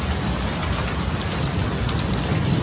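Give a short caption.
Heavy rain falling, a steady hiss scattered with fine drop ticks.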